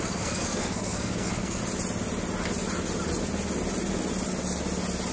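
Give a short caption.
Pressure washer running steadily, its pump hum under the continuous hiss of the water jet spraying onto the motorcycle's underside.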